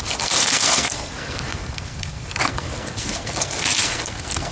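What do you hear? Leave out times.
Dry fallen leaves crunching and rustling underfoot in several separate bursts, with a few sharp clicks between them.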